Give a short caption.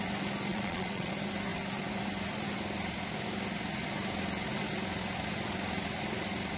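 Gravity-feed spray gun spraying clearcoat: a steady hiss of air and paint mist over a constant machine hum.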